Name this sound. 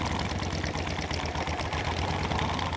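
motorcycle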